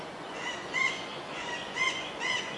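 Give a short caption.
Birds calling.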